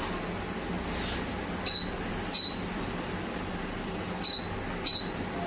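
Moss DC ceiling fan's receiver giving four short high beeps in two pairs as remote-control button presses register, over the steady whir of the spinning fan.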